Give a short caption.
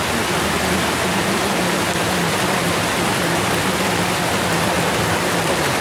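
Steady rain sound.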